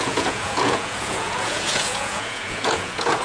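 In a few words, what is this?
utensils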